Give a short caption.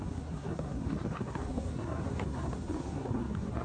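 Heavy wind noise buffeting the microphone over rushing, splashing water from jet skis running fast across choppy waves.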